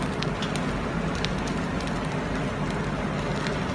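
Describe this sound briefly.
Automated cartridge assembly machinery running: a steady mechanical hum and hiss with many light, irregular clicks and ticks from parts and grippers.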